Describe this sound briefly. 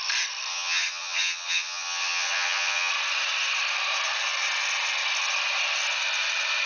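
Makita 9565HZ1 1100 W angle grinder running under load, grinding metal with a loud, steady noise.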